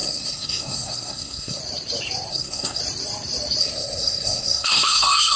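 Steady trilling of crickets and other insects; about four and a half seconds in, a junglefowl rooster crows once, a short call of under a second.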